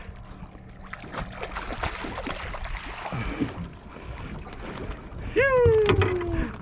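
Water splashing and a run of knocks and rattles as a mackerel is scooped up in a landing net and lifted over the side of a boat. Near the end comes a loud, falling shout of "Yoo!".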